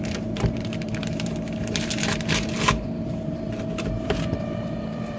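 Plastic bag of flour breading crinkling and crackling as it is handled and squeezed, in irregular sharp crackles, over a steady low hum.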